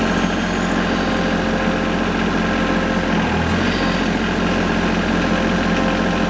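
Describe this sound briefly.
TYM T25 compact tractor's three-cylinder diesel engine running at a steady speed while it works the front loader and grapple.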